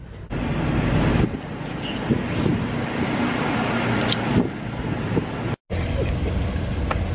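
Wind buffeting the microphone over outdoor background noise, with a few faint clicks and a brief total dropout about six seconds in.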